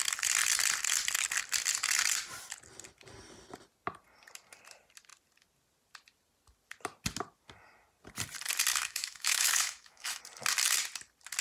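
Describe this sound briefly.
Square-1 puzzle being turned fast by hand: its plastic layers clack and scrape in rapid rattling bursts.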